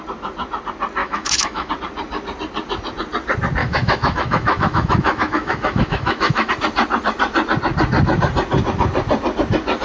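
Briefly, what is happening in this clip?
Taff Vale Railway No. 85 steam locomotive working hard uphill with a train: a fast, even rhythm of exhaust beats that grows louder as it approaches.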